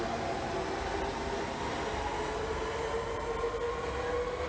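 London Underground Central Line 1992 Stock train pulling out of the platform, its traction motors giving a whine that slowly rises in pitch over a steady rumble.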